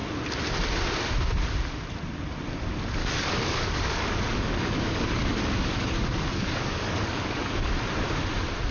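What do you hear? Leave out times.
Small waves breaking and washing up over a shingle beach.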